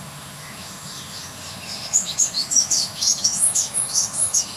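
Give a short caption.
A songbird singing.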